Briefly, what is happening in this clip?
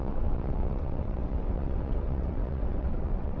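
Steady low drone of a heavy truck's engine and road noise heard inside the cab while driving.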